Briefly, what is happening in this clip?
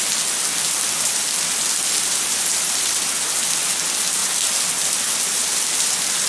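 Steady rain falling: an even, unbroken hiss with fine patter of drops, holding at the same level throughout.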